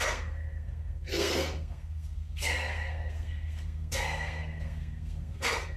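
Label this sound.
breathing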